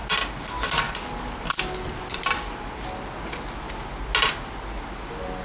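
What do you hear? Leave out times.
Paintbrushes clinking and tapping against the water cup and tabletop.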